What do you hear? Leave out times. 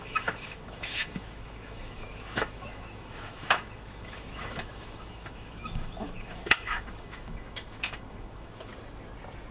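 Folding metal-framed camping chairs being unfolded and set down: a dozen or so sharp clicks and clacks at irregular intervals as the frames open and lock into place.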